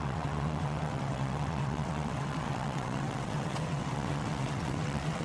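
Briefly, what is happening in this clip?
The 2005 Dodge Ram 1500's 5.7-litre HEMI Magnum V8 idling steadily.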